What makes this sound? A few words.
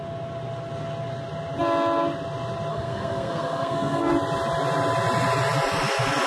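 train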